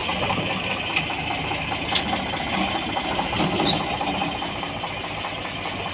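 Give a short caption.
Eicher tractor's diesel engine running steadily as it pulls a two-bottom mouldboard plough through dirt.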